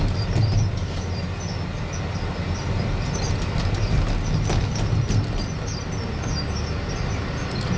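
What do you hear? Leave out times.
Amusement-park monorail ride car running along its elevated track, heard from on board: a steady low rumble with scattered light clicks.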